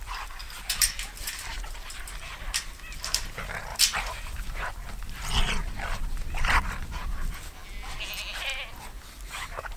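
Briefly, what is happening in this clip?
Goats bleating a few times, short quavering calls, with scattered short clicks and scuffs between them.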